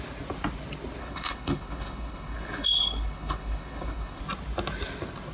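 Hands rolling modelling clay on a tabletop: faint scattered clicks and taps, with two sharper clicks about a second in and a brief high squeak about two and a half seconds in.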